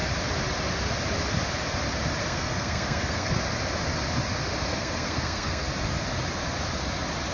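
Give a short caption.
Steady rushing noise of the Lucky Peak Dam rooster tail, a high-pressure jet of water arcing from the dam's outlet and falling as heavy spray onto the river, with gusty wind on the microphone.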